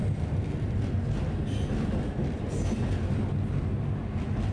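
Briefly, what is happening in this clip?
Alishan Forest Railway narrow-gauge train running, heard from inside the passenger carriage as a steady low rumble.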